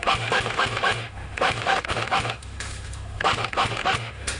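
Ares Tavor airsoft electric gun firing three bursts of rapid shots, one clicking report after another.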